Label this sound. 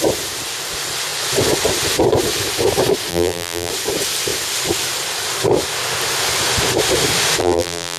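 ocean waves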